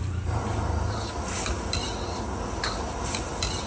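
Metal ladle stirring soup in a wok, clinking and scraping against the pan a handful of times over a steady rushing background noise.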